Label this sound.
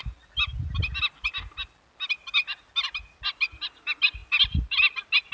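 bird flock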